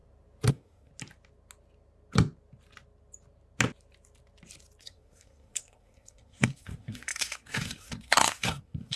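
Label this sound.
slime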